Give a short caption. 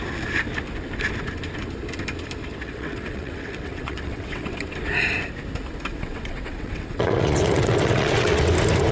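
Fishing boat's engine running with a low steady rumble.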